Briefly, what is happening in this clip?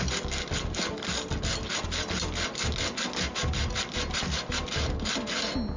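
80-grit wet/dry sandpaper rubbed back and forth in quick, light, even strokes over the rear flat-mount brake mounting surface of a carbon bike frame, a fast scratchy rubbing. The mount is being faced by hand to take off the high spots so the caliper sits flat.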